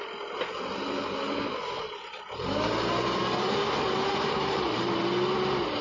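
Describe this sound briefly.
JCB Eco Xpert backhoe loader's diesel engine revving up and settling back again and again under load while it pushes soil with the front bucket and reverses.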